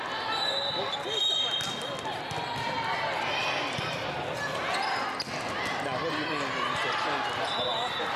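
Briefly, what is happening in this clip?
Indoor volleyball play in a large, echoing hall: a volleyball being struck a few times, with players' shoes squeaking briefly on the sport-court floor and players and onlookers calling out and chattering.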